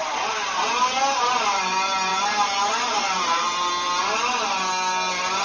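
Modified two-stroke competition chainsaw running at high revs, its pitch sagging and climbing back again and again.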